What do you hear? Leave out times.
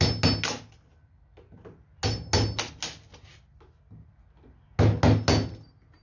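Hammer tapping a flat metal blade, driving it under the glazing trim around a door's glass pane to pop the trim loose.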